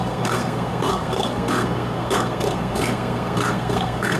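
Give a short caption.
Slowed-down didgeridoo lip pulse made with the lips alone, away from the instrument.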